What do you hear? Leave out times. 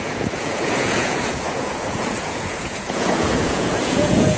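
Water rushing and foaming past the hull of an S2 9.1 sailboat sailing fast through choppy water, with wind buffeting the microphone.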